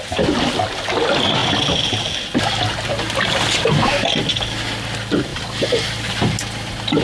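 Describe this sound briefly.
Water slapping against a boat's hull with scattered knocks and thumps as a freshly landed tautog is handled, over a low steady hum.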